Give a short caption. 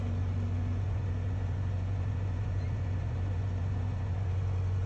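Case 580K backhoe's four-cylinder diesel engine running.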